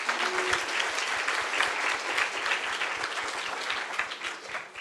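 Audience applauding at the end of a talk: a dense patter of many hands clapping that starts suddenly and fades out near the end.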